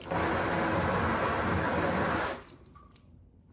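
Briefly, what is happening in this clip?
Water jetted from a handheld spray nozzle, spattering against a car's rear wheel arch and sill panel.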